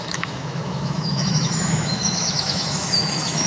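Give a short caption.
Outdoor pond-side ambience with small birds singing in short, repeated, falling trills, and a few sharp clicks and light splashes as a trout thrashes in a landing net.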